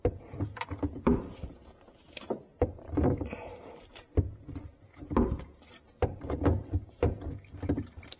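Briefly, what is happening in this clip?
Irregular clicks and knocks of a hand tool and plastic drain fittings as the PVC drain pipe under a kitchen sink is worked loose.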